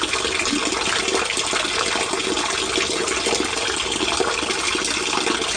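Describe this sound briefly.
Stream of water pouring steadily into a shallow inflatable paddling pool as it fills, splashing on the water surface.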